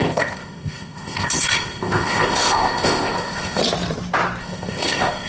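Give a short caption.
Steamed mussel shells clinking and clattering against a ceramic bowl and each other as they are handled: a string of sharp separate clicks.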